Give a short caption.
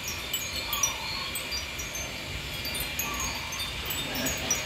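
Light, irregular high tinkling notes, like small chimes, scattered throughout over a faint steady high tone and a low background rumble.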